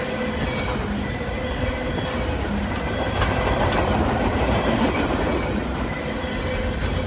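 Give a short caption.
Freight train of loaded flatcars rolling steadily past at close range: continuous rumble of steel wheels on rail with scattered clicks and clanks.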